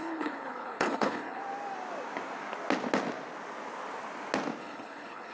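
Aerial fireworks shells bursting with sharp bangs: two close together about a second in, another two near three seconds, and a single one about four and a half seconds in.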